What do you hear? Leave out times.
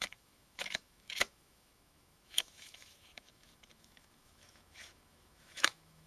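Clear plastic blister pack of a die-cast model car being handled and worked open by hand.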